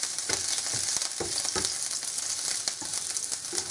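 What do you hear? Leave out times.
Chopped garlic sizzling and crackling in hot oil in a nonstick frying pan, with a plastic spatula scraping and stirring it around the pan. It is a steady hiss full of quick pops, the garlic frying until it starts to turn golden.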